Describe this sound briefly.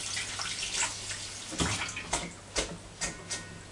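Lemon balm being rinsed by hand in a kitchen sink: water splashing and dripping.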